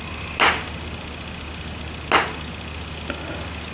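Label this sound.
tuning fork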